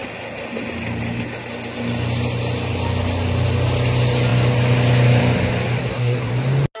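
Small sightseeing pontoon boat's motor running hard with the rush of water, a steady low hum growing louder as the boat approaches and passes close by, then cutting off suddenly near the end.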